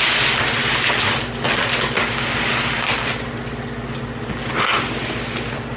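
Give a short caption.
Plastic bags and packaging rustling and crinkling as items are handled and unpacked, with irregular knocks of things being set down.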